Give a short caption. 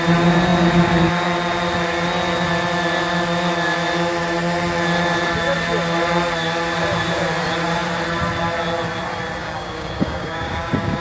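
Hobby King Quanum Spider 700 electric quadcopter hovering, its brushless motors and propellers giving a steady many-toned whine.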